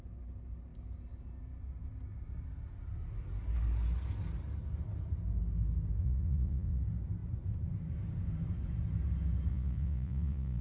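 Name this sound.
car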